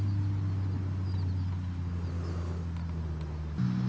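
An engine running steadily at a constant low note, stepping up slightly in pitch near the end.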